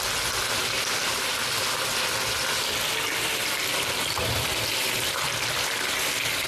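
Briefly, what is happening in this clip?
Breaded food frying in oil in a pan on a gas stove.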